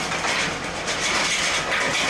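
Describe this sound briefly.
Kubota L4701 tractor's diesel engine running while the steel carport frame carried on its forks rattles and clanks continuously as it is moved.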